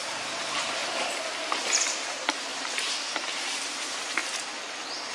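Outdoor background ambience: a steady hiss with scattered soft clicks and a couple of brief high chirps, one about one and a half seconds in and a rising one near the end.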